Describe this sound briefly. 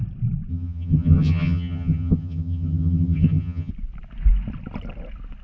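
Muffled underwater water noise picked up by a submerged GoPro Hero4: low sloshing and gurgling of water moving against the camera.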